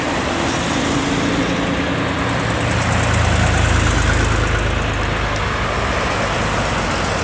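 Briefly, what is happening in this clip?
Porsche 911 flat-six engines running at low speed as the cars drive slowly past one after another.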